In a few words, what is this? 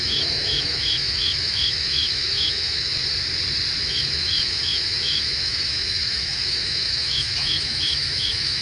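cricket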